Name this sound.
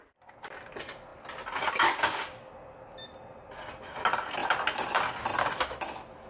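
electric scooter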